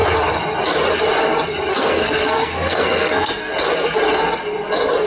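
LEGO WeDo motor and gear train running steadily, driving the goalkeeper, with sharp clicks about once a second. The motor speed is set by the motion sensor reading, so the speed of the whir shows how close the kicker is.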